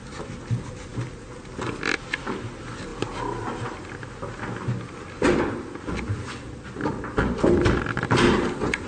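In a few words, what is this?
door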